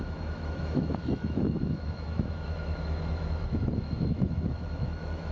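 CP Rail EMD SD40-2 diesel locomotives running at low throttle as they move slowly: a steady low engine drone with uneven rumbling, and a faint steady high whine over it.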